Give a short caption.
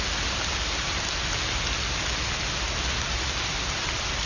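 Summer rain falling steadily, a constant even patter of drops.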